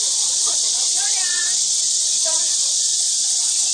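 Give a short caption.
Water jets of a large fountain spraying: a loud, steady, high hiss, with scattered voices of people faint beneath it.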